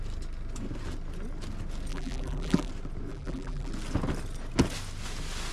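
Boat engine idling with a steady low rumble, with three sharp knocks in the second half.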